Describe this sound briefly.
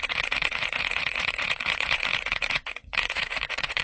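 Continuous typing on a Leobog Hi98 aluminum 1800-layout mechanical keyboard with Leobog Barbie linear switches and PBT Cherry-profile keycaps: a dense, rapid run of key strokes, close-miked, broken by a few short pauses.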